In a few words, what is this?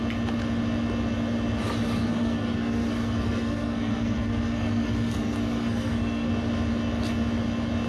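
air conditioner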